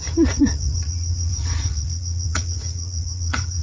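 A few sharp knocks of a sickle hacking at a freshly dug cluster of cassava roots, the two loudest close together about half a second in. Behind them, insects trill steadily on one high pitch.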